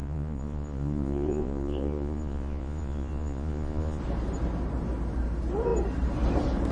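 Howling wind: a low rumble with moaning tones that waver up and down in pitch, one sharper rise and fall about five and a half seconds in, growing louder toward the end.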